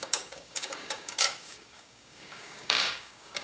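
Scattered light clicks and knocks of hands working a video card's metal bracket and the PC case while freeing the card from its PCIe slot, with one short scrape about three seconds in.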